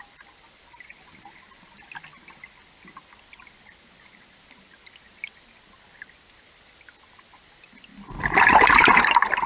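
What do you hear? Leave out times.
Underwater, a long quiet stretch with only faint ticks.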